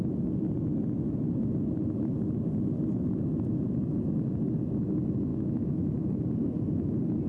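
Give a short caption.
Cabin noise inside a Boeing 757-200 climbing out after takeoff: a steady, low rush of jet engines and airflow, unchanging throughout.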